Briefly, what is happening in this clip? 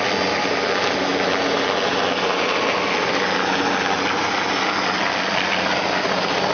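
Heavy-lift helicopter flying with a long cable line slung below, its rotor and engine noise running steadily with a thin high whine on top.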